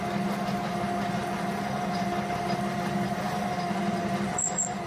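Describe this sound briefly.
Metal lathe running steadily with a steady whine, as a 5/8-inch drill bit fed from the tailstock cuts into 1018 steel, making a good chip. A few short sharp ticks come through now and then.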